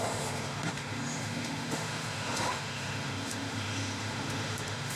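A single sharp knock on the wooden fish-cleaning board about half a second in, followed by a few fainter knocks and handling sounds, over a steady low hum.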